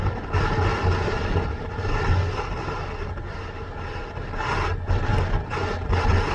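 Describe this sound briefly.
Motorcycle engine running at road speed, mixed with wind and road noise on the bike-mounted microphone. The loudness swells and eases several times.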